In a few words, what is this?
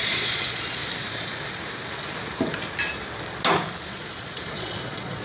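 frying egg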